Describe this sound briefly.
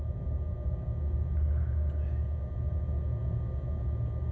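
Locomotive moving slowly, heard from inside its cab.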